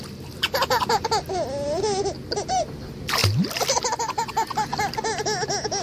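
Baby giggling in long runs of high laughter, with pool water splashed by hand around it; a louder splash comes about halfway through.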